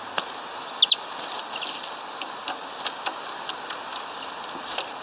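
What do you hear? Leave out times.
Small birds at a hanging peanut feeder.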